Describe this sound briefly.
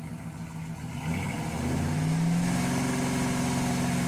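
Jeep SUV's engine running through a side-exit exhaust at idle.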